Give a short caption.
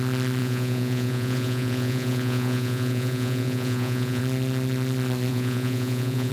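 Multirotor camera drone's motors and propellers humming at one pitch with evenly spaced overtones.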